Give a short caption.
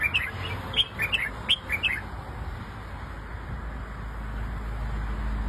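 Red-whiskered bulbul singing.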